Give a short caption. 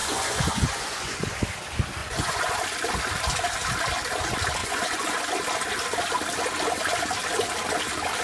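Stormwater pouring down into a street drain well beneath a cast-iron grate, a steady gushing and trickling splash.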